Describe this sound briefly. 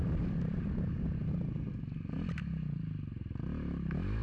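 Dirt bike engine running hard at race pace, the revs rising and falling with throttle and gear changes, with a few sharp clicks and knocks scattered through.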